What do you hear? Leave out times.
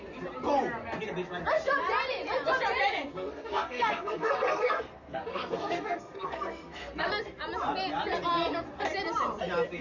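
Several teenagers talking over one another in lively chatter.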